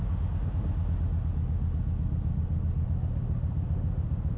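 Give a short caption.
Motorcycle engine running at low speed in slowed traffic, a steady low drone.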